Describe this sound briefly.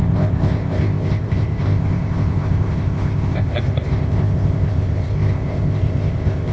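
1971 Oliver 1855 turbo diesel tractor engine running steadily while it warms up after a cold start.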